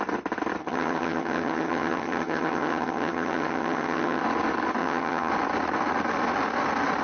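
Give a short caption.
13-inch conic silver crackling fountain firework burning: a steady rushing jet of sparks laced with dense, fast crackling that holds evenly throughout.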